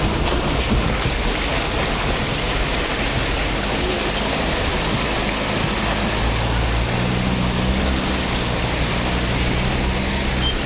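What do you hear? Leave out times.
Vauxhall Frontera Sport driving over a rough off-road track, heard from inside the cabin: a steady loud rushing noise.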